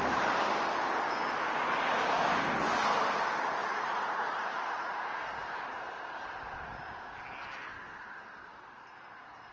Punat, Skilift, Sheep
Ski lift with soundscape